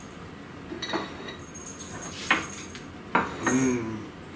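Chopsticks and tableware clicking against ceramic plates and bowls during a meal, a few sharp clicks about a second apart, then near the end a person's contented 'mmm' of enjoyment while eating.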